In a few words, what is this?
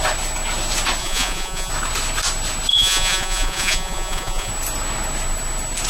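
paper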